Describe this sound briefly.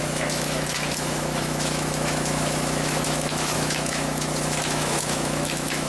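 Garage fire burning fiercely: a dense, irregular crackle of sharp snaps and pops over a steady rushing hiss, with a constant low hum underneath.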